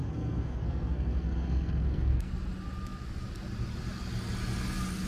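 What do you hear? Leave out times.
Car engines running at low speed, a steady low rumble from slow-moving traffic, with the sound changing abruptly a few times.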